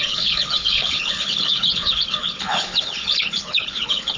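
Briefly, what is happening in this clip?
A large brood of baby chicks peeping nonstop, many high chirps overlapping into a dense chorus, with a few low knocks and bumps from handling mixed in.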